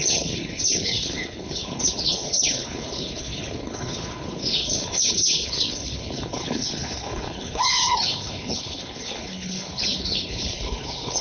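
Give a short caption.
Small birds chirping in the background: many short, high chirps coming irregularly, over a steady low background hum.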